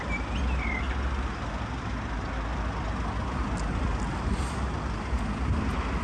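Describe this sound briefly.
Outdoor city-park ambience: a steady low rumble of distant road traffic.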